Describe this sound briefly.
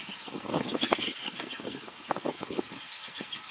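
Outdoor bush ambience: birds chirping over a steady high whine.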